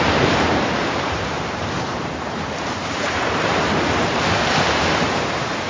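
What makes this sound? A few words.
ocean waves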